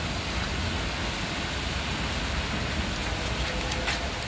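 A steady, even hiss of outdoor background noise, with a few faint clicks near the end.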